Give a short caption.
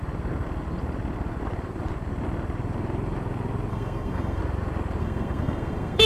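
Yamaha Jupiter Z motorcycle's small single-cylinder four-stroke engine running while riding, with wind and road noise.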